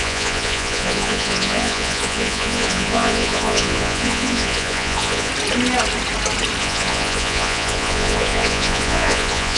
Lavoir Saint Léonard Honfleur (A1)
Lavoir Saint Léonard à Honfleur (Calvados)